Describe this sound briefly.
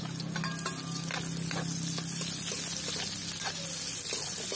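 Garlic, onion and ginger sizzling in a hot wok, with a metal spatula scraping and clinking against the pan as they are stirred.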